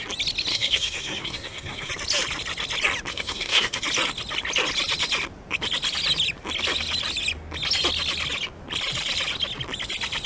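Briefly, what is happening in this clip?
Black stork chicks begging at the nest.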